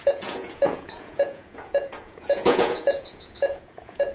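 Anaesthesia monitor beeping with the anaesthetised dog's pulse, a short steady beep about twice a second, with rustling and handling noise from the surgical field, loudest about two and a half seconds in.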